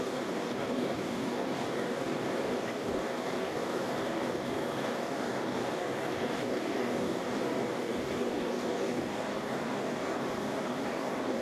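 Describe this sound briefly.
Steady drone of a light propeller aircraft's piston engine and propeller, heard from inside the cabin in flight.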